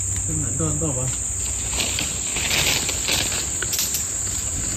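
Insects droning steadily at a high pitch, with a few sharp knocks and rustles about two, three and four seconds in.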